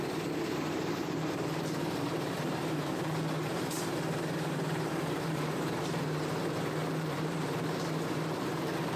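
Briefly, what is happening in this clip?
Rattan sizing machine running with a steady motor drone as rattan poles are fed through its rollers, with a few sharp clicks.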